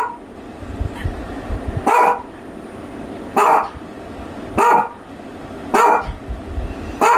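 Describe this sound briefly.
Dog barking steadily and repetitively.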